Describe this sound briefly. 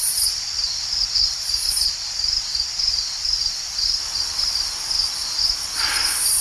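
Night-time outdoor ambience of crickets chirring steadily.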